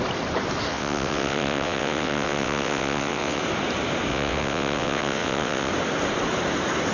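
Rushing water of a mountain stream, a steady even hiss.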